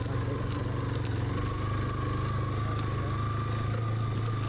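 Motorcycle engine running steadily at low speed as the bike rides slowly over a rocky gravel track, with a faint steady whine above the engine note.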